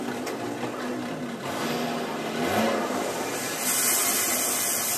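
Noise of building or maintenance work going on outside the room, a steady mechanical hiss that grows louder about four seconds in.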